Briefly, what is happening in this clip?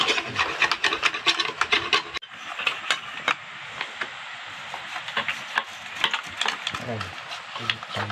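Scraping and rubbing as packed sawdust and grime are cleaned off a stripped-down chainsaw engine with a screwdriver.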